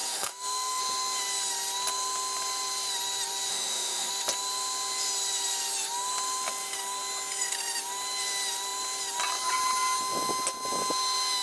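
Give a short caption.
Small high-speed rotary tool spinning a wire brush wheel, a steady high whine whose pitch dips and wavers as the brush is pressed against metal planer parts to scrub off grime.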